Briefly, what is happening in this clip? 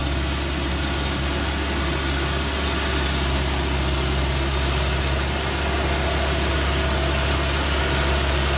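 Diesel engine of a loaded Dongfeng logging truck running steadily at low speed as it crawls along a dirt mountain track.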